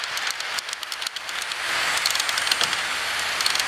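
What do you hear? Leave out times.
HO scale model freight train rolling past on plastic-roadbed sectional track.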